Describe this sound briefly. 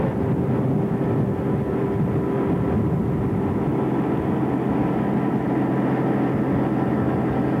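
M/S Nordland's engine running steadily, a drone made of several steady tones over a rumble.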